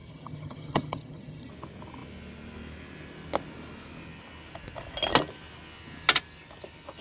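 Phillips screwdriver turning out the screws of a plastic licence-plate light cover: scattered small clicks and scrapes of metal on plastic, the sharpest a little after five and a half seconds in.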